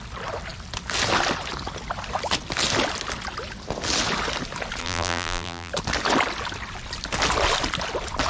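Hisea rubber work boots splashing through shallow, icy puddle water as someone walks, about one step a second.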